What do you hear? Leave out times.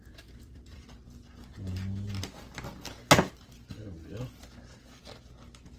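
Twine ties being cut out of a cardboard toy tray, with cardboard handling and rustling and a few sharp snips or clicks.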